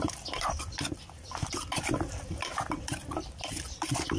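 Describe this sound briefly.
Wooden pestle pounding and tossing vegetables in a mortar for som tam.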